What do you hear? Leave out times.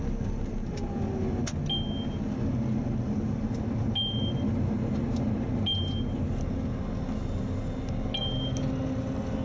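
Claas Lexion combine harvester running, heard from inside the cab.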